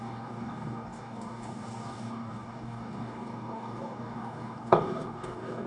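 A steady low hum, with two sharp knocks near the end as a plate is handled; the second knock is the louder.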